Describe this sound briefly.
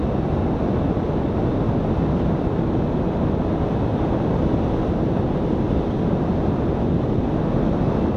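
Wind rushing over the onboard camera of a flying battery-powered RC plane, with the steady drone of its electric motor and propeller underneath.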